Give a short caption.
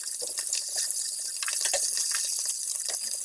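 Dhela fish pieces frying in hot oil in a nonstick pan: a steady sizzle full of crackling and popping.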